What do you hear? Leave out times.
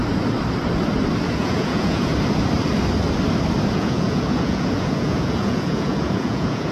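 Steady, even rush of surf breaking along a Gulf of Mexico beach.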